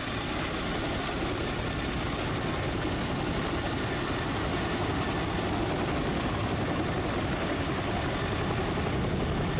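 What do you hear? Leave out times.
RAF Boeing Chinook tandem-rotor helicopter flying low and coming in to a hover, its twin rotors beating with blade slap over a steady high whine from its two turboshaft engines. The noise stays loud and even.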